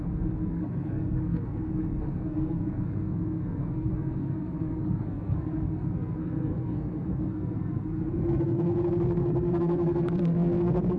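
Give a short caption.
Jet airliner engines heard inside the cabin, running steadily at taxi power with a constant hum.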